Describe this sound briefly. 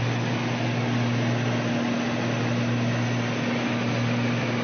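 Piper Seneca III's twin turbocharged Continental six-cylinder engines and propellers heard from inside the cockpit in cruise flight.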